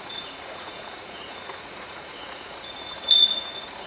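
Crickets trilling in a steady high-pitched drone, with one brief sharp click about three-quarters of the way through.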